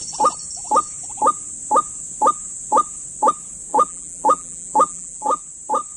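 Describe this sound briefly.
White-breasted waterhen calling.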